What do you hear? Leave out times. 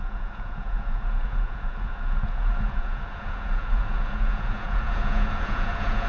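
Wheels of a racing Bobby-Car rolling fast downhill on asphalt: a steady rumble with a faint whine, growing louder as speed builds.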